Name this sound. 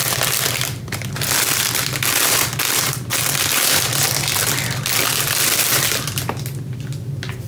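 packaging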